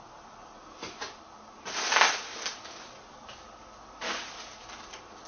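A few short knocks and rustles, like a cupboard or door being handled, over a steady low hiss; the loudest comes about one and a half seconds in and another a couple of seconds later.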